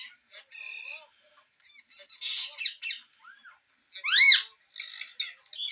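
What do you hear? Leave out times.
Parrot squawking and chirping: a long run of short calls, clicks and rising-and-falling whistles.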